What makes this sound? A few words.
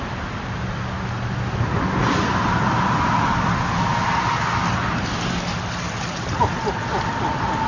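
crayfish trap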